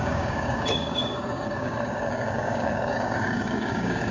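Handheld electric hot-air blower running steadily, warming a refrigerator's freezer evaporator to clear a choked line during gas charging. A single sharp click about a second in.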